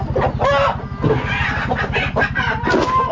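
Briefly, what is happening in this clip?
Chickens clucking and calling again and again, many short calls overlapping, over a steady low hum.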